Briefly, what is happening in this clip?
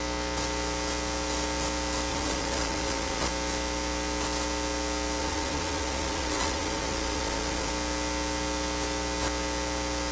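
Steady electrical hum, several fixed tones held without change, over faint background noise.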